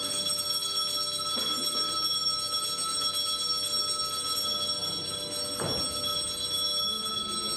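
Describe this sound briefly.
Puja bell ringing continuously, its ringing tones held steady without a break.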